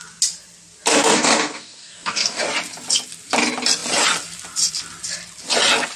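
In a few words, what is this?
stirring pot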